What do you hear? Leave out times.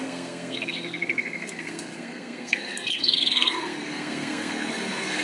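Prinias (prenjak) calling loudly in repeated bursts of sharp, high chirps, some falling quickly in pitch.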